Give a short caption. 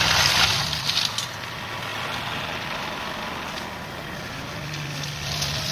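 New Holland TCE 50 tractor engine running steadily in the distance while it drives a flail mower through weeds.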